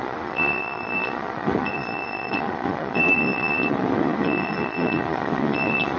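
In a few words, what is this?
crane alarm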